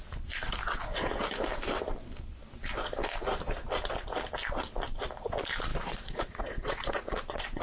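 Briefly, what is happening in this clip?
Biting and chewing of cream puffs with a crumbly sugar topping: a dense, continuous run of small crunches and mouth clicks.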